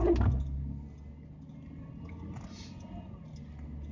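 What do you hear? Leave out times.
Inside a car's cabin while driving slowly on wet pavement: the engine's low hum.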